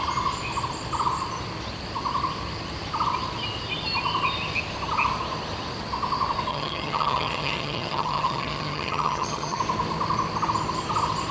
水上巷, 埔里鎮桃米里, Nantou County - In the morning
Morning in the mountains, Bird sounds, Traffic Sound
Zoom H2n MS+XY